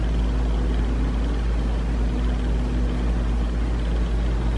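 Steady low hum with faint hiss and no distinct events: background noise of the recording.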